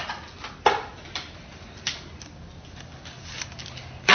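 Light clicks and taps of a hard plastic card holder being handled, then two sharp knocks about half a second apart near the end as it is set into a clear acrylic display stand on a marble countertop.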